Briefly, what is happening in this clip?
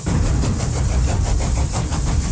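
Steam train chugging.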